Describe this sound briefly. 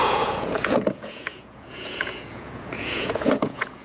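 Skateboard on a concrete sidewalk.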